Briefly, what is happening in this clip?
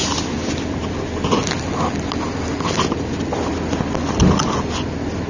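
Domestic cat eating from a paper bucket.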